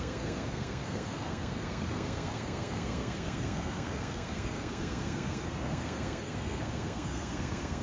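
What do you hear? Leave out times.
Whitewater of a glacial river rushing through a narrow rock canyon and over falls.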